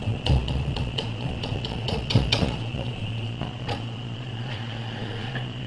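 Light, irregular clicks and taps as hands fit and adjust the end cover on an Arno electric fan motor. About a dozen ticks come in the first four seconds, then they stop.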